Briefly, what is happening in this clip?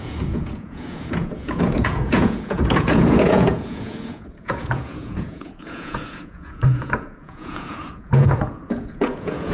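Irregular knocks, clunks and scrapes of parts being handled and fitted together.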